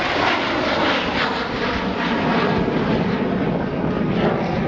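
Steady jet noise from a four-ship formation of USAF Thunderbirds F-16 fighters climbing away in a smoke-trailing diamond.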